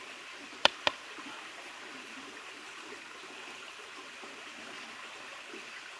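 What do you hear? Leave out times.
Steady rushing of a river stream. A few sharp clicks cut through it.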